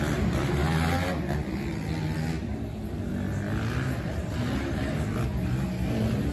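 Quad ATV engines revving up and down as two quads race around a dirt track, the pitch rising and falling with the throttle.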